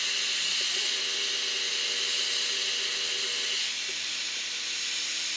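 Hilti SF 6H-A22 cordless hammer drill running with no load, its spade bit spinning in the air: a steady motor hiss with a faint whine, in footage that is sped up. It steps down slightly in level a little past halfway.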